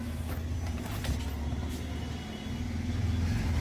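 Cardboard boxes being handled and pulled open, with a few faint rustles and light knocks, over a steady low rumble.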